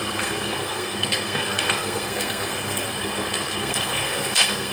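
Keema-coated eggs sizzling steadily in hot oil in a kadai, with a sharp metal clink about four and a half seconds in.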